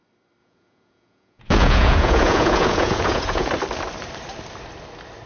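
Explosion about one and a half seconds in, after silence: a sudden, very loud blast with a heavy low rumble that dies away over about four seconds, crackling as it fades.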